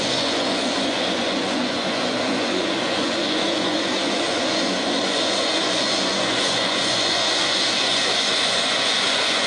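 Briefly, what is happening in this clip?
Turboprop airliner (De Havilland Dash 8 Q400) taxiing with both engines running: a loud, steady rushing drone with a high whine held throughout.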